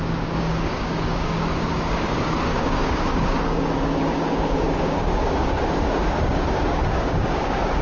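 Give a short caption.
Steady wind rushing over the microphone of a moving bicycle, with a faint steady low hum underneath.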